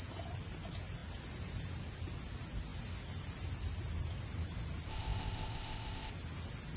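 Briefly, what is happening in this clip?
Steady, high-pitched chorus of insects, with a few light clicks of a spoon against the cup scattered through it.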